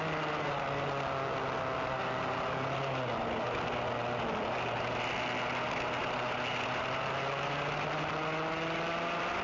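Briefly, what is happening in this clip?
Vintage rear-engine racing kart's engine at racing speed, heard from on board the kart. It runs continuously, its pitch falling as the driver lifts for corners and climbing again under throttle.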